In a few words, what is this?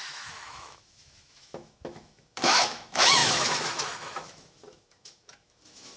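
power screwdriver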